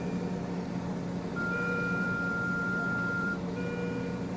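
C-arm fluoroscope's X-ray exposure tone as an image is taken: a steady high beep held for about two seconds, then a shorter, fainter beep near the end, over a low steady machine hum.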